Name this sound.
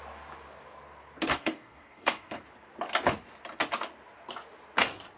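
knocking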